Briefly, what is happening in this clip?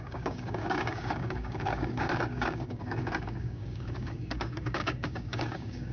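Hot Wheels cars in plastic blister packs on card backs being flipped through on store pegs: a run of light plastic clicks and rustles as the packs knock against each other.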